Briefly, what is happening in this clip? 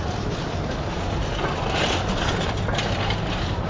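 City street noise: a steady low rumble like vehicle traffic.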